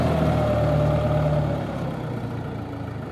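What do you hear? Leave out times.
Linde sit-down forklift's engine revving up and falling back several times as it manoeuvres.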